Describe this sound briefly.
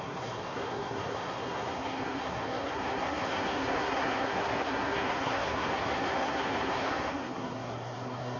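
Engine of a manual-transmission vehicle running in first gear at low speed, heard from inside the cab.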